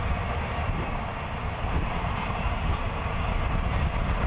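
Freight cars of a passing work train rolling by on the rails: a steady rumble and rush of wheels on track, without distinct clicks or breaks.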